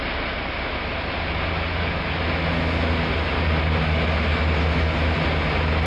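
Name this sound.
siren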